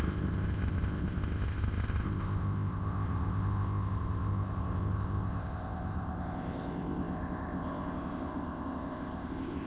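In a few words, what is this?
outboard motor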